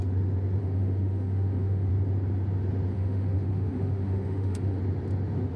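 Car cabin noise while driving: a steady low engine drone and road rumble.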